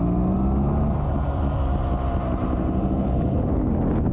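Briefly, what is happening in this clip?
Sherco trials motorcycle engine under way, the throttle opened and eased off several times so its pitch rises and falls.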